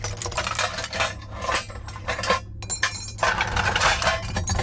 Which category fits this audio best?
Sound effects > Objects / House appliances